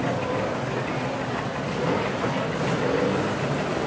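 Distant rally car engine running at speed across the course, its faint note shifting in pitch under a steady wash of background noise.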